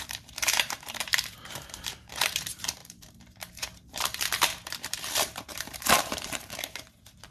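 Foil wrapper of a Panini Chronicles football card pack crinkling and tearing as it is pulled open by hand, in a series of short irregular rustles, the loudest about six seconds in.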